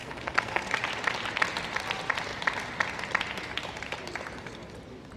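Arena audience applauding a won point, a dense patter of hand claps that dies away about four and a half seconds in.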